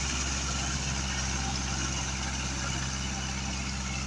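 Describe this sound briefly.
Kubota L5018 tractor's diesel engine running steadily while pulling a rotary tiller through mud, growing gradually fainter as the tractor moves away.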